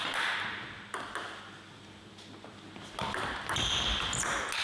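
Table tennis ball clicking off the rackets and the table during a rally, one sharp tick every second or so. Louder noise builds over the last second or so.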